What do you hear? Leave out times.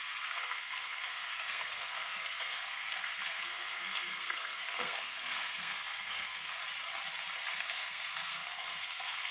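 Chopped onions and bell peppers sizzling steadily in hot oil in a frying pan, stirred with a wooden spatula.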